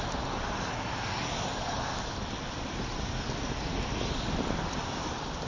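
Wind rushing over the microphone of a camera carried on a moving bicycle, a steady low rumble with a hiss above it.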